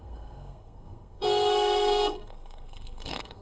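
Car horn sounding once: a loud, steady blast of just under a second, over the low rumble of a car on the move.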